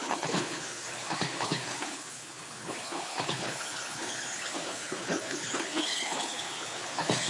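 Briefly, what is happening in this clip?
Several radio-controlled short-course trucks racing on a dirt oval: high-pitched motor whine rising and falling with the throttle over a steady hiss, with scattered clicks and knocks.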